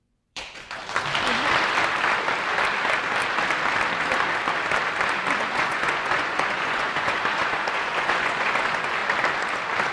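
Audience applauding, breaking in suddenly about half a second in and holding steady.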